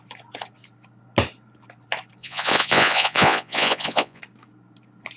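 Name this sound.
card pack wrapper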